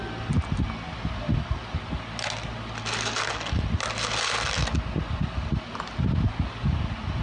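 Handling craft beads: small beads rattling and rustling in a few short bursts as fingers dig into the bag of beads, between soft knocks of beads being pressed onto the glued paper.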